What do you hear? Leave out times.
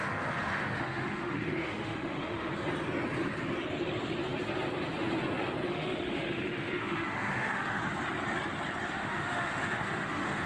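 Concrete mixer running steadily at a building site: a constant engine hum under a shifting rushing noise.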